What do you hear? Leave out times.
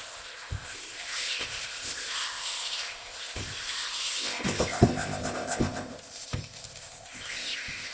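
Chicken pieces and onions sizzling in hot oil in a frying pan, with a wooden spatula scraping and knocking against the pan as they are stirred.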